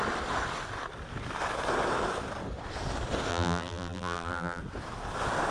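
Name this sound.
skis on snow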